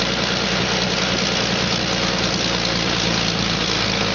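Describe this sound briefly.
Rolls-Royce Merlin V12 aero engine running on a test stand through a Beaufighter IIF-type exhaust manifold, which cuts out much of the high frequency and makes it much quieter than a standard Merlin. The engine speed steps up and down several times as the throttle is worked.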